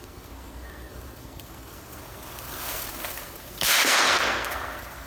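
A single .22 LR rifle shot about four seconds in: a sharp crack, a second crack a fraction of a second later, then a hiss that fades over about a second and a half.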